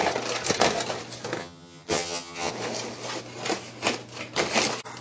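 Aluminum foil crinkling and rustling in irregular bursts as it is laid over a roasting pan and pressed down around the pan's edges. There is a short lull about two seconds in, and the crinkling stops near the end.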